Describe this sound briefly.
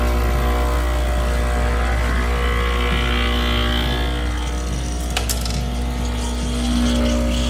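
Breville espresso machine's vibratory pump running steadily as it pulls a shot of espresso.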